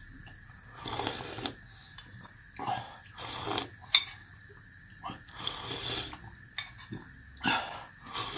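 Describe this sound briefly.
Metal spoon clinking and scraping against a ceramic soup bowl at irregular intervals, with sips of soup slurped from the spoon in between.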